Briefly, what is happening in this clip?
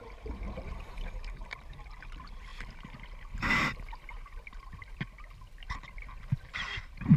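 Scuba diver's exhaled breath bursting out of the regulator as bubbles, heard underwater.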